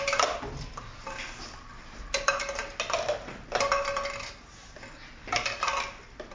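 Plastic cups knocking down onto a game board and tabletop, in quick clusters of clacks with a short hollow ring, as cups are pulled from stacks and set into the squares of a tic-tac-toe grid.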